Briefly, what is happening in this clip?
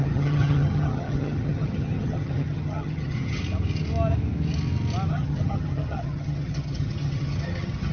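Low, steady rumble of passing car traffic.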